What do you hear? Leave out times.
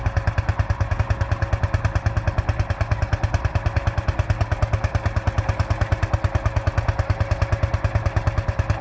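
Lanz Bulldog crawler's single-cylinder two-stroke hot-bulb engine running under load while pulling a plough, a steady, fast, even beat of exhaust pulses.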